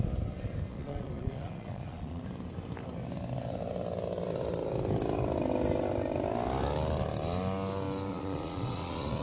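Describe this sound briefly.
Radio-controlled model warplane's gas engine flying past.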